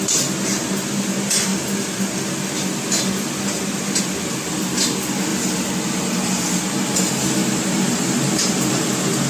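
Hindware kitchen chimney hood's blower running at its second speed, a steady hum. Over it, a steel spatula scrapes and clicks against an aluminium kadai of roasting semolina every second or so.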